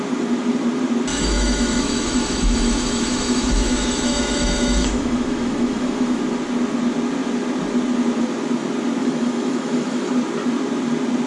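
TIG welding arc on stainless steel tubing: the arc strikes about a second in, runs steadily with a buzzing whine for nearly four seconds, then cuts off suddenly. A steady hum sits underneath.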